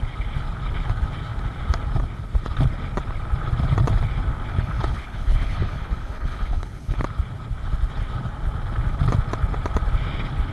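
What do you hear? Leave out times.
Full-suspension mountain bike rolling down a dirt and gravel trail, heard from a handlebar-mounted camera.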